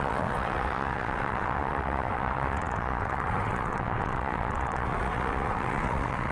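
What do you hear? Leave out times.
Steady road-traffic noise: a continuous wash of tyre and engine sound with a low rumble, and a few faint clicks.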